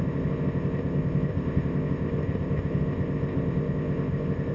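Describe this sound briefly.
Seven Marine 557 supercharged 6.2-litre V8 outboard running steadily at high speed, over the rush of water and spray along the hull.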